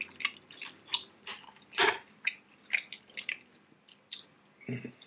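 Close-miked chewing of ribeye steak, with wet clicking mouth sounds and lip smacks, one louder smack about two seconds in. A short closed-mouth hum near the end.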